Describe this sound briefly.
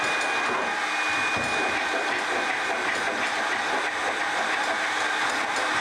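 Electric heat gun blowing steadily, its fan motor giving a thin high whine, while a paint scraper scrapes heat-softened paint off an old wooden door.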